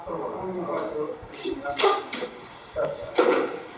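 Indistinct talking, with a couple of sharp clicks about two and three seconds in.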